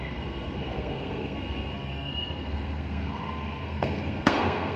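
A cricket ball is taken in leather wicket-keeping gloves: a light knock, then half a second later a louder thud, over a steady background hum.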